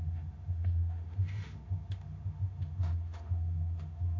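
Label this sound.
sculpture base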